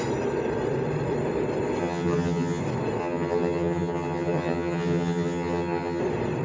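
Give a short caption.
Shigaraki Kohgen Railway SKR401 diesel railcar running along the line, heard from inside the car. A steady, loud running noise of the engine and of the wheels on the rails, with scattered short clicks.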